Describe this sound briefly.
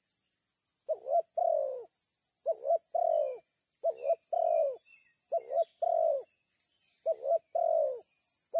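Spotted dove cooing.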